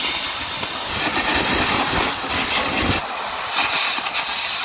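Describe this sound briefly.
Air carbon arc gouging of steel bucket plate.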